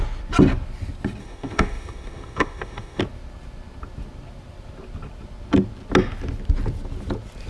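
Scattered sharp knocks and clicks of plywood parts being handled and a T-handle hex key working a bolt into a T-nut as a table-leg joint is tightened and squared up. The loudest knocks come at the very start, with a quieter spell in the middle.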